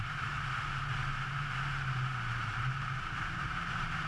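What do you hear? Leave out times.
Steady wind rush over a hood-mounted camera, with the 2013 Scion FR-S's flat-four engine humming low underneath at a steady cruise.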